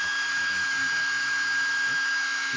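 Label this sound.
hair dryer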